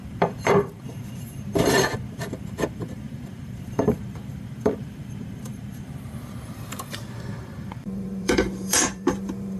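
Aluminium adapter plate and metal swivel parts clinking and knocking as they are handled and set against the surface cleaner's plastic cover, with a few sharp clinks, the loudest a little under half a second in and again about eight and a half seconds in. A steady low hum starts about seven and a half seconds in.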